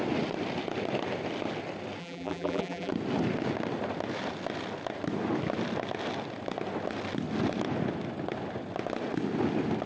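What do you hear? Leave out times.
Fireworks going off in a rapid, unbroken series of bangs and crackles.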